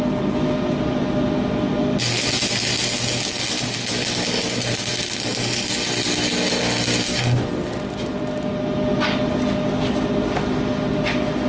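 Stick-welding arc with a 6013 rod laying a tack weld on steel: the arc strikes about two and a half seconds in, crackles and buzzes for about five seconds, then cuts off with a sharp pop. A steady hum runs underneath before and after.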